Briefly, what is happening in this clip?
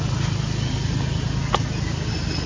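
A steady low motor rumble.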